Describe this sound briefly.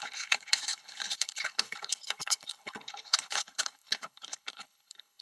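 Small metal hardware being worked on a sheet-metal amplifier chassis.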